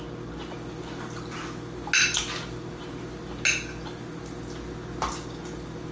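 Metal spoon clinking against a glass plate as food is scooped up: a sharp clink about one and a half seconds in, the loudest, with a smaller one right after, then two lighter clinks about a second and a half apart.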